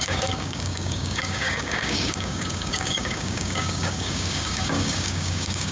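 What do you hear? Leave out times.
Sparse crackling and popping of a wood campfire burning under a cooking grill, over a faint low hum.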